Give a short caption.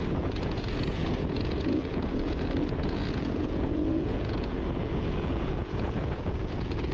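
Dirt bike engine revving up and down as it is ridden on a trail, its pitch rising and falling again and again with the throttle, over a steady rushing noise.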